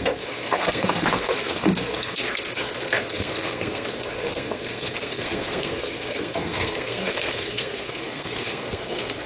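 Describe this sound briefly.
Battered fish sizzling in the hot oil of an electric countertop deep fryer: a steady frying hiss with scattered sharp pops and crackles.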